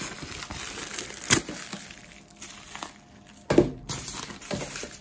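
Plastic packaging and tape crinkling and rustling as a parcel is unwrapped, with a few sharper crackles, the loudest about three and a half seconds in.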